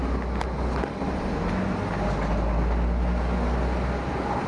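Steady low rumble of airport apron noise, swelling a little midway, with a couple of sharp clicks about half a second and a second in.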